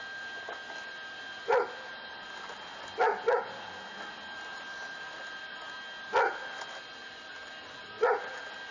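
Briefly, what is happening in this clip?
A dog barking: about a dozen short, loud barks, some single and some in quick pairs, at irregular intervals. A steady high-pitched tone runs underneath.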